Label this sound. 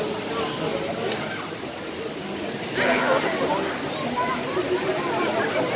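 pool water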